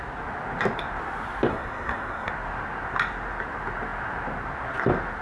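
Small plastic Play-Doh shaping toy clicking and knocking against a table as it is pressed down onto the dough: five or so separate light clicks, the loudest about five seconds in.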